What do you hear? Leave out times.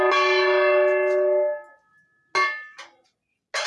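Conch shell (shankha) blown in a long, loud, steady note.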